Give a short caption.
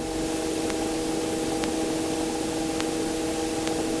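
Helicopter cabin noise in steady low flight: a constant engine and rotor drone of several even hum tones over airflow hiss.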